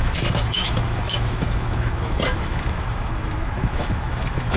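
Hands rummaging through cardboard boxes and junk in a dumpster: cardboard and plastic rustling, with a few sharp clinks and knocks in the first second and a half and another about two and a half seconds in, over a steady low hum.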